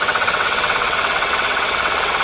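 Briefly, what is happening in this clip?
Small stationary engine running steadily, driving a self-priming centrifugal water pump while the pump primes, before water reaches the outlet.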